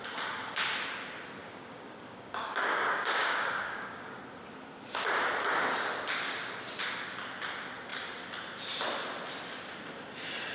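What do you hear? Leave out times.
Table tennis ball clicking off the table and the players' paddles in several quick rallies, each a run of sharp ticks with a short echo, broken by brief pauses between points.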